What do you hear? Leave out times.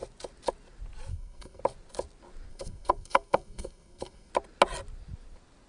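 A kitchen knife mincing red onion on a plastic cutting board.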